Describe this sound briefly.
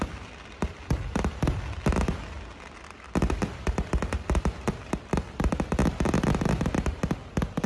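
Fireworks: first a steady dense hiss and crackle of sparks pouring from a tall fireworks tower.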